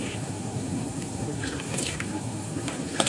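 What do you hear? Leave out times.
Rice and red lentils being washed by hand in a glass bowl of water.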